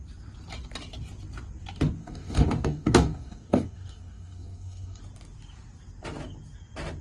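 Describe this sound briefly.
Plastic clicks and knocks as a dome security camera is handled and twisted back onto its ceiling mount.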